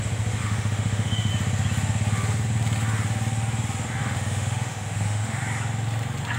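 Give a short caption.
Steady low rumble of an idling engine, with a fine rapid pulse.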